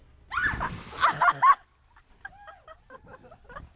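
A splash as a person jumps feet-first into a pool through a stack of inflatable inner tubes, with loud shrieks and yells over it for about a second, followed by quieter short cries and voices.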